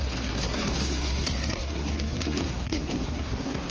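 Steady low rumble of wind buffeting the microphone, mixed with the hum of city traffic.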